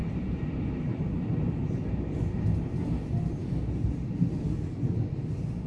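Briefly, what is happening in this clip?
Interior running noise of a Taiwan Railways EMU900 electric multiple unit under way.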